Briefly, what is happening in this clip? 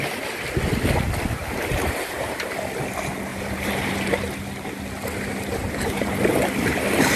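Small sea waves washing and splashing against shoreline rocks, with wind buffeting the microphone.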